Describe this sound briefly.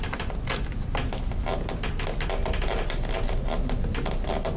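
Quick small clicks and scrapes of a hand screwdriver driving small screws back into the plastic base of an HP Mini 5103 netbook.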